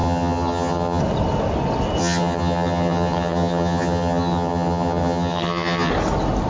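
Steady rain-soaked street ambience with a walker's footsteps on wet ground, a few light clicks, and a brief louder noise about six seconds in.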